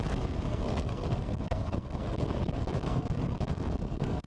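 Heavy wind buffeting on the microphone of a moving motorcycle, with the bike's engine running underneath.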